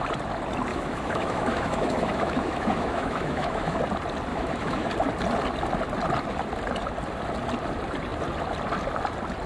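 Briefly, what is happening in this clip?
Shallow creek water running steadily, with a fine splashing, gurgling texture.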